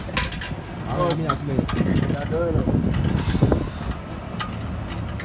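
Irregular metallic clicks and clinks of a hand tool against the steel rollers and die of a pellet mill, with voices talking in the background.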